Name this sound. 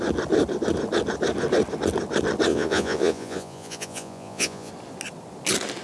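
ferro rod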